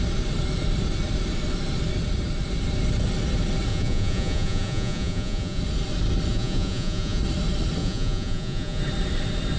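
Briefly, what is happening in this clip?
Paint being sprayed onto plastic model parts.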